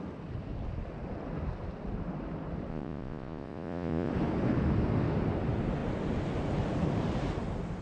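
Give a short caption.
Surf breaking and washing over rocks at the foot of a seawall, a steady rush that swells and eases as the waves come in.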